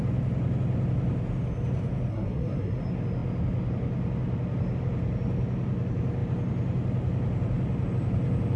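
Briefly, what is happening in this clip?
Steady low engine drone and road noise from a truck rolling at highway speed.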